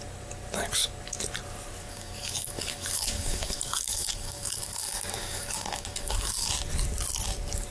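Popcorn being chewed close to the microphone: irregular crunches and wet mouth sounds, coming thicker about halfway through.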